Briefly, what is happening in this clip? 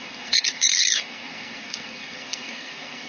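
Pink insulation foam board squeaking as a piece is trimmed to fit.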